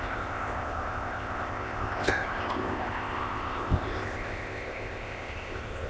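Steady low rumble with a hiss of background noise, and a couple of faint knocks.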